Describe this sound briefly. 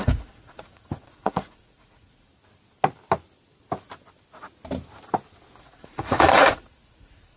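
Cardboard firework boxes and packaging being handled and shifted about in a carton: spells of rustling and scraping with light knocks.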